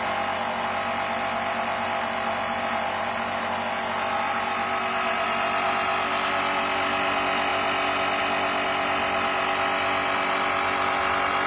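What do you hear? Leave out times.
The air compressor built into a Motomaster Eliminator 1400 booster pack running: a steady mechanical hum that starts at once and holds level throughout.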